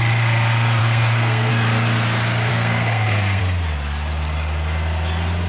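Engine of an off-road 4x4 running under load as it climbs, a steady low drone whose pitch steps down a little about three seconds in.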